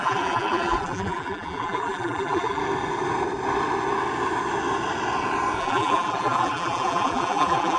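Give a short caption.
Hand-held propane torch burning steadily, its flame pushed into charcoal briquettes to light them.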